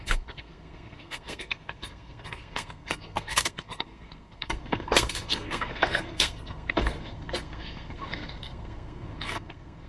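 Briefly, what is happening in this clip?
Foam model-aircraft parts being handled and fitted together on a wooden workbench.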